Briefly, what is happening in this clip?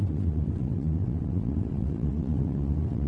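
Jet airliner cabin noise in flight: the steady low rumble of the engines and airflow heard from a window seat.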